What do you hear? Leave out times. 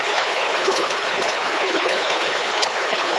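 A shallow river running over stones: a steady rushing, with a few faint clicks scattered through it.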